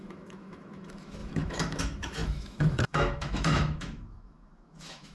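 A cluster of knocks and scrapes from things being handled on a workbench: aluminium spar parts, a level and tools being moved about, the loudest sharp knocks coming about two and a half seconds in, then a few fainter scuffs.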